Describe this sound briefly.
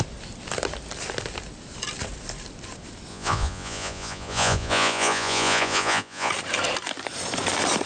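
Steel blade of a folding tri-fold shovel digging into root-laced forest soil: gritty scrapes and crunches of earth.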